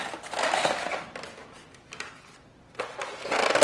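Egg carton crackling in several bursts as its lid is opened and an egg is lifted out, the last burst near the end among the loudest.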